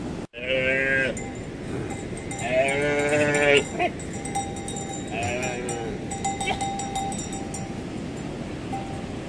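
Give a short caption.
A calf bleating in short, wavering calls, about six in all, in two bunches with a long gap between them.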